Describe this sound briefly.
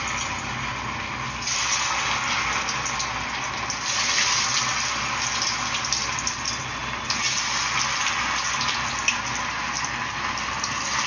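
Marinated, flour-coated chicken pieces going into hot oil and deep-frying.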